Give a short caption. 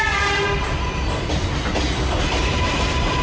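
R188 subway train rolling slowly along the platform.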